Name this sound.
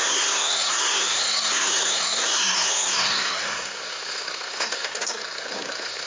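car engine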